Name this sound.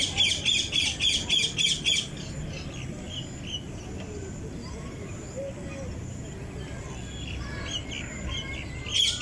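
cockatiel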